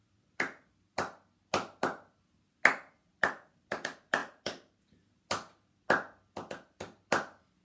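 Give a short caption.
One person's bare hands clapping short rhythm patterns, a few claps to each group with brief pauses between groups. These are call-and-response clapping rhythms for listeners to echo, ending on the one rhythm they are not to clap back.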